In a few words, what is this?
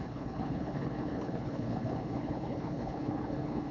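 engine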